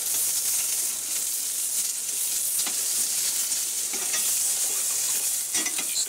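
Potato wedges sizzling steadily in a hot frying pan as they are stirred with chopsticks, with a few sharp clicks of the chopsticks knocking against the pan.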